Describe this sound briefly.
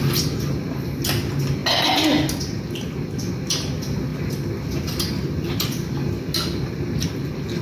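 Chewing and lip-smacking of people eating fufu and banga soup by hand: many short wet clicks scattered over a steady low hum.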